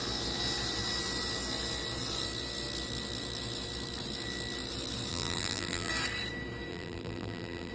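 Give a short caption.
Table saw running steadily, ripping thin strips of trim off a wooden board.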